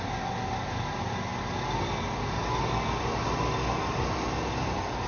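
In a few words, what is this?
walk-behind tractor engine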